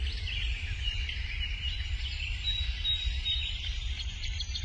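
Birds chirping: many short, repeated high calls, with one briefly held whistle-like note about three seconds in, over a steady low rumble.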